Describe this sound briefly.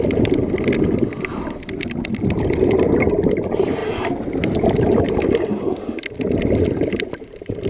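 Underwater water noise on the camera.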